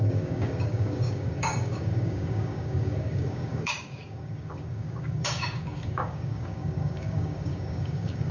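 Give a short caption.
Metal spoons clinking and scraping on ceramic plates while eating, with a few sharp clinks.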